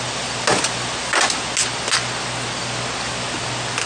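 Plastic friction clips of a Toyota Land Cruiser rear door trim panel popping loose as the panel is pried away from the door: four sharp pops in quick succession starting under a second in, the second a little longer.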